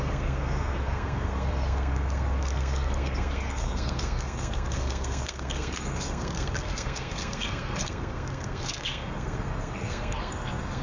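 Green iguana biting and tearing collard leaves, with a few crisp crunches about halfway through. Underneath runs a steady low rumble of traffic, and small birds chirp high and briefly near the start and near the end.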